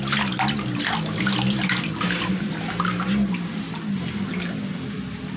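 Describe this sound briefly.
Big catfish thrashing and splashing in shallow water.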